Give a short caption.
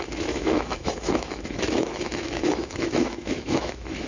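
Chewing and crunching of powdery shaved frozen ice.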